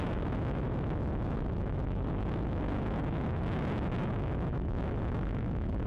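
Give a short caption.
Kawasaki KX250F motocross bike's four-stroke single-cylinder engine, heard from onboard at close range, running loud, its pitch rising and falling as the throttle opens and closes. Wind buffets the microphone.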